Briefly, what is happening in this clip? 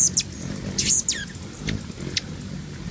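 Several hummingbirds at a feeder giving many sharp, high chip calls and quick squeaky chatters.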